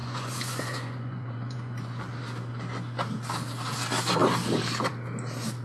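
Soft rustle and slide of the coloring book's thick paper pages under the hands, with a few light taps, and a page being turned about two-thirds of the way in. A steady low hum runs underneath.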